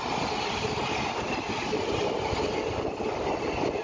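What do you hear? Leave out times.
An express train hauled by a WDP4 diesel-electric locomotive passes at speed.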